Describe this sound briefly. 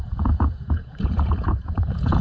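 Scuba diver breathing through a regulator, heard underwater through the camera housing.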